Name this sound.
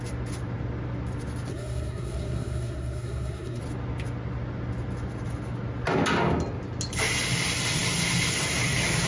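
faucet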